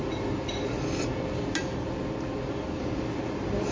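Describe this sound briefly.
Tableware handled while eating with wooden chopsticks and a ceramic soup spoon.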